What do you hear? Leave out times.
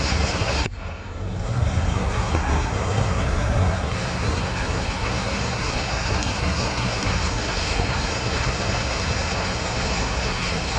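Fountain water splashing steadily into a stone basin, a continuous rushing with a low hum underneath.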